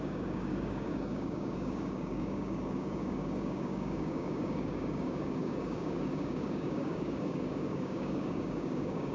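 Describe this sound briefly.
JCB backhoe loader's diesel engine running steadily while its backhoe arm works, loading soil into a tipper truck.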